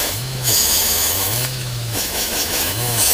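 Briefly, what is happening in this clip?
Electric nail drill with a sanding band working over a natural nail, faint. A low motor hum swells and fades in short spells, with patches of fine hiss as the band runs over the nail.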